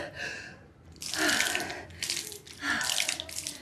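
Water sloshing in an inflatable cold-plunge tub and running over its side as a person sinks into the icy water. There are three loud rushing bursts in the second half.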